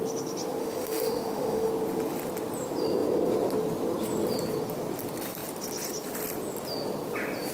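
A small bird giving short, high calls that fall in pitch, repeated every second or two, with a few brief chirps in between, over a steady low background rush.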